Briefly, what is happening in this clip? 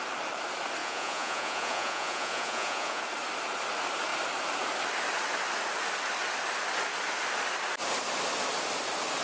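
Mountain stream and waterfall rushing steadily over boulders into a rocky pool.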